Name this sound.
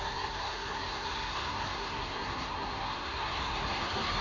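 engine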